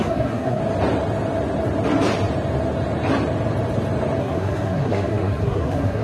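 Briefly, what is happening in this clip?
A train of passenger coaches rolling slowly along the platform, its wheels knocking several times at uneven intervals over a steady rumble and a constant hum.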